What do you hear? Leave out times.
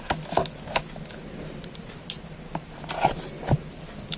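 Silicone spatula and a plastic mixing bowl clicking and scraping against each other as thick cooked milk cream is poured and pushed out onto a biscuit base: scattered soft taps and scrapes at irregular intervals, over a faint steady hum.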